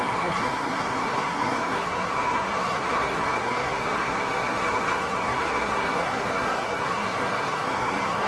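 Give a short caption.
A sawmill's engine running steadily, with a constant high whine over the engine noise.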